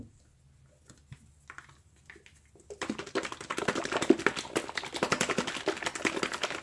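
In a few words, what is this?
paint jar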